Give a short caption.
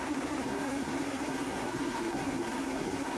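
Steady machine hum: a low drone with a fainter, higher steady tone above it.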